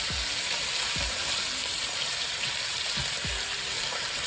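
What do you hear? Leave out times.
Pork loin pieces sizzling in hot olive oil and garlic in a stainless steel pot, a steady frying hiss. Now and then soft knocks come as the pieces are laid in and pushed around with a silicone spatula.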